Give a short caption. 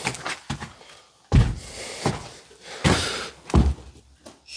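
Polyurethane foam gun hissing in short bursts as mounting foam is squirted into gaps between wooden boards. Two dull knocks come in between.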